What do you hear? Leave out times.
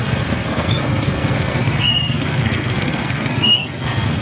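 Road traffic: motorbikes and cars passing close, their engines running in a steady din, with three short high-pitched chirps spread across it.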